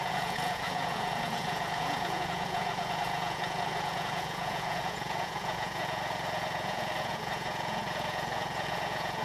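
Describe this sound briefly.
Quarter midget race car's small single-cylinder engine, heard close from the onboard camera. It eases off after the checkered flag.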